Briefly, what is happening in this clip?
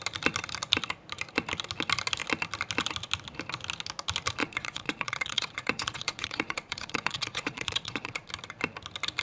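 A steady stream of keystrokes typed on a 60% mechanical keyboard with stock Matrix Lab FFF linear switches, thick PBT keycaps, a 1.5 mm brass plate and a solid aluminium case.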